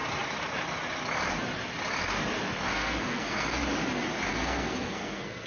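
Steady noise of truck engines running, with a run of about five dull low bumps, each under a second apart, through the middle.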